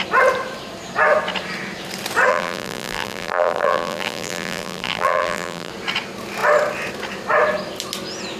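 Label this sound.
dog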